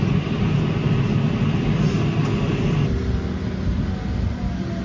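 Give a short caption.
Engines of heavy farm vehicles running, heard in a string of short clips that change abruptly several times.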